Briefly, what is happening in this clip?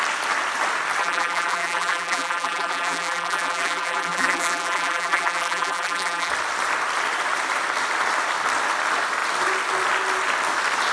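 Audience clapping steadily and without a break, a long, even applause.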